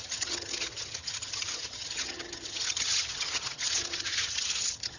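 Dry grass tinder being crumpled and rustled by hand: a dense, crisp rustling.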